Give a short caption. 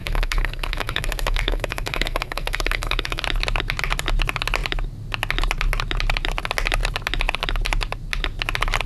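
Fast typing on an Akko Mod007 mechanical keyboard with lubed KTT Kang White linear switches, an FR4 plate, plate and case foam, PE switch pads, a two-layer tape mod and EPBT keycaps: a dense stream of key clacks.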